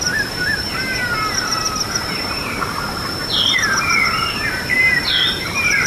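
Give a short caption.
Dawn chorus of many birds calling and singing over one another in overlapping bursts, over a steady high-pitched trill.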